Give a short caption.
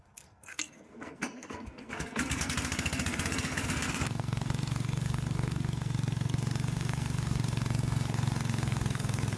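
Cub Cadet 125 garden tractor's single-cylinder Kohler engine being started on the key with the choke on.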